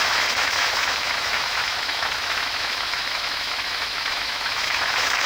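Audience applauding, many hands clapping at once in a dense, steady patter.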